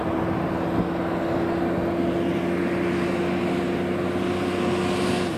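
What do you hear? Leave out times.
Diesel engine of a Kenworth cab-over log truck pulling a loaded trailer, a steady drone with a clear engine tone.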